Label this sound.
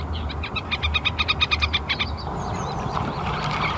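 little grebe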